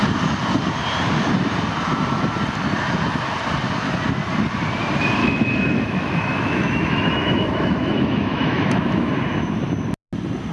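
Jet airliner engines running with a low rumble and a whine that rises in pitch over several seconds. The sound cuts out briefly near the end.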